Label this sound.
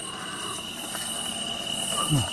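aerosol spray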